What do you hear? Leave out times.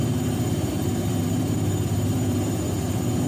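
Washing machine in its spin cycle, the drum turning at a steady speed: a low hum and whir that pulses regularly, with a thin steady high whine above it.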